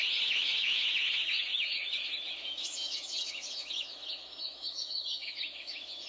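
Many small birds chirping together in a dense, overlapping chorus, slowly fading out.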